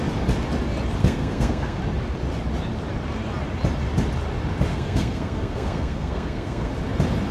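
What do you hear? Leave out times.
A train running close by: a steady low rumble with rail clatter.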